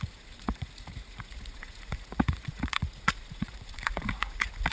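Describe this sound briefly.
Rain pattering on the camera's housing.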